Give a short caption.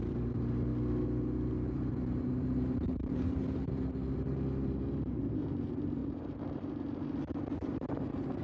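Alexander Dennis Enviro200 Dart single-decker bus under way, heard from on board: steady engine and road noise.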